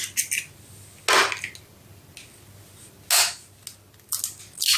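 Raw eggs' shells being tapped and cracked with a metal spoon: short, sharp cracks with silence between, a loud one a little over a second in and another about two seconds later, with lighter taps at the start and a quick cluster near the end.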